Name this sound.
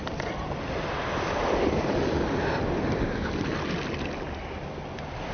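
sea waves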